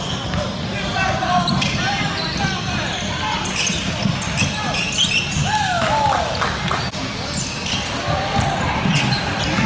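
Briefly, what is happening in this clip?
Indoor basketball game sounds: a ball bouncing on the hardwood court, short high shoe squeaks and scattered voices, echoing in a large gym.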